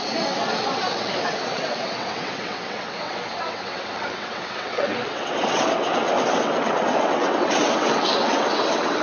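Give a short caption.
G-scale model train running on garden-railroad track.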